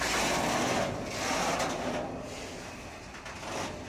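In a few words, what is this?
freight train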